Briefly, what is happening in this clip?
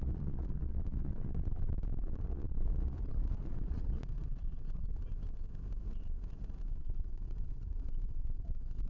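Steady low engine and road rumble heard from inside a moving vehicle's cabin, picked up by a dash cam.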